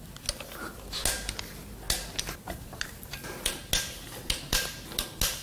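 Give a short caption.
A ratchet breaking the camshaft cap bolts of a Toyota 2AR-FE cam tower loose one after another: a string of about two dozen sharp, separate clicks.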